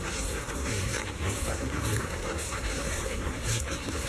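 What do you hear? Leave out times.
A Belgian Malinois panting steadily with its mouth open while being petted, with scattered small clicks and rustles through it.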